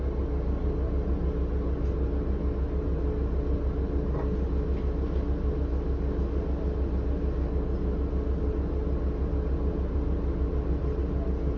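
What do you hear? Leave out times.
The Cummins ISL9 straight-six diesel of a 2006 Orion VII bus, heard from inside the passenger cabin, running at a steady speed with no change in pitch.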